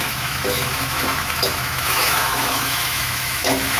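Penne in a thick masala sauce being stirred and tossed with a slotted metal spatula in a metal kadai, sizzling steadily over the flame, with two sharp taps of the spatula against the pan, about one and a half seconds in and near the end.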